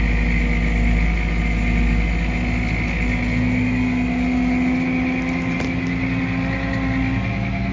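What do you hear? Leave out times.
Farm tractor's diesel engine running steadily under way, heard from inside the cab, with a deep low rumble.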